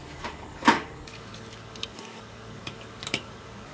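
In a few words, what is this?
RC car parts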